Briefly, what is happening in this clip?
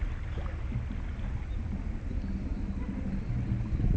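Wind buffeting the microphone.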